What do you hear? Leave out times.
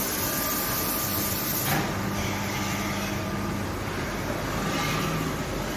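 DMG DMC 635V eco vertical machining center milling, a steady hiss and hum with faint whining tones from the spindle and cut.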